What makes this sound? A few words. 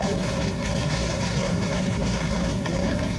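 aircraft engine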